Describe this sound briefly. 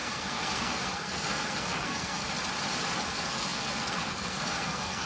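Steady rain falling on a car's windscreen and body, heard from inside the cabin as an even hiss with a low, steady hum underneath. The rain swells and eases slightly now and then.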